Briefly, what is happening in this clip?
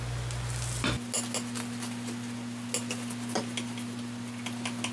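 A knife cutting through a toasted sandwich on a plate: a scattered run of light clicks and taps as the blade meets the crust and the plate.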